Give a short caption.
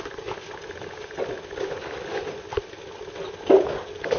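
Pink soft drink boiling in a glass beaker on a radiant electric hob: irregular bubbling pops and ticks.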